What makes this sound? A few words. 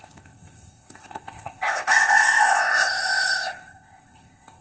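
rooster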